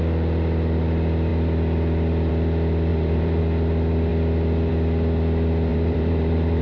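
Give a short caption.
Single-engine light aircraft's piston engine and propeller droning steadily, heard from inside the cockpit.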